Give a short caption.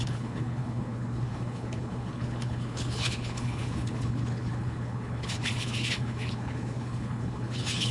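Fingers handling a model lumber load and its tape strapping: faint rustles, light scrapes and a few small clicks, scattered through, over a steady low hum.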